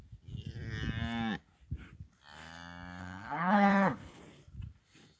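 Cattle mooing twice: a short moo about half a second in, then a longer, louder moo that rises in pitch near its end.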